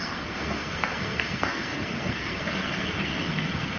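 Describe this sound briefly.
Steady rain falling, an even hiss.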